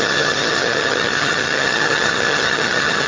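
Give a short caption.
Honda VFR800's V4 engine running at a steady cruising speed, one even note with wind and road noise, heard from a helmet-mounted camera.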